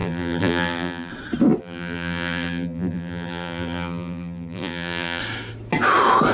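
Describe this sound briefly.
A man breathing heavily in a slow series of wheezy breaths as he strains to lever a tire bead over its rim.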